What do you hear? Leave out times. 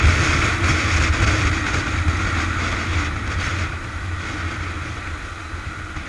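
Onboard sound of a motorcycle being ridden: the engine's steady low drone under wind rushing over the camera's microphone.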